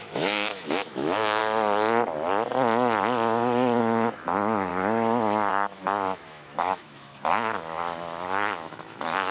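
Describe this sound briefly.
Honda CR500AF's 500cc single-cylinder two-stroke engine being ridden hard, revving up and down with the throttle.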